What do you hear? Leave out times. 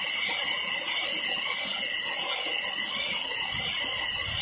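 Round silage baler and film wrapper running, a steady high mechanical whine with hiss that pulses slightly.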